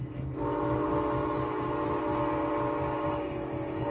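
Steam whistle of Canadian National 89, a 2-6-0 steam locomotive, blowing for a grade crossing: a short break, then a new long blast starting about half a second in and held steady, over the locomotive's running.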